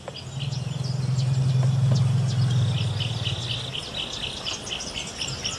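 Forest ambience at dusk: insects and birds chirping, with an insect pulsing about three times a second from halfway on. Under it runs a low steady rumble that fades out about three and a half seconds in.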